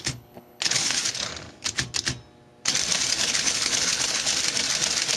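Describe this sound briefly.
Friden 1217 electromechanical printing calculator: a string of separate key clicks.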